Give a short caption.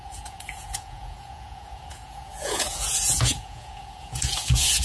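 Washi tape roll being handled.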